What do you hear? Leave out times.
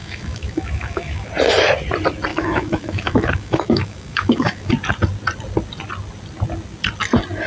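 Soft chewing and mouth sounds of someone eating soupy fried instant noodles, with scattered small clicks of wooden spoon and fork against the plate.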